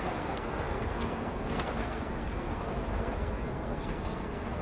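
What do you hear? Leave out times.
Sea wind blowing across the microphone with small waves washing, a steady rushing noise.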